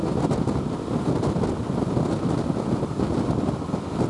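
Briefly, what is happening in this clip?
Train running at speed, heard from an open window.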